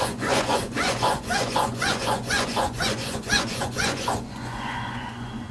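Blade of a J2 beauty shear stroked back and forth by hand on a 1200 grit diamond sharpening stone. The rapid, even scraping runs at about four strokes a second, each with a short rising squeal, and stops about three-quarters of the way through. The strokes are grinding metal off the edge along the ride line to get beyond a crescent-shaped nick at the tip.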